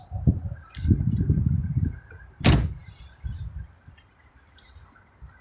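The driver's door of a 2011 Volkswagen Tiguan shut with one sharp, loud thump nearly two and a half seconds in, after a couple of seconds of shuffling and rustling, with a few light clicks after it.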